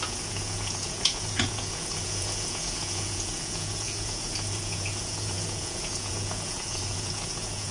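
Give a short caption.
Batter-coated bananas frying in oil in a nonstick pan: a steady sizzle.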